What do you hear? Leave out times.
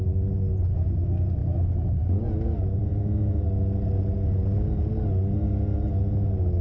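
Off-road vehicle engine running hard on a dirt trail, its pitch rising and falling repeatedly as the throttle is opened and eased off.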